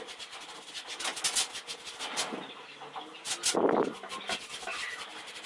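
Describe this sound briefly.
Paintbrush strokes rubbing on a plastered wall, with scattered light clicks and taps.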